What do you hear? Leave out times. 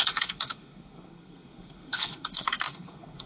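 Typing on a computer keyboard.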